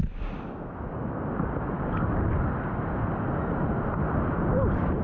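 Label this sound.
rapids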